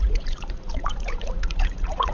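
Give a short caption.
Running water pouring and trickling steadily, with many small bubbling splashes.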